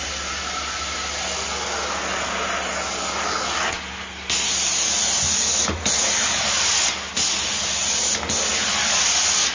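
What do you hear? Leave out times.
Carpet extraction wand spraying hot water onto carpet and vacuuming it back up in repeated strokes, the hiss dipping briefly between strokes.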